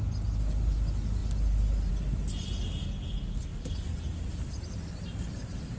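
A steady low outdoor rumble with a few light scrapes and clinks of a spoon stirring in a metal cooking pot, and a short high chirp about two and a half seconds in.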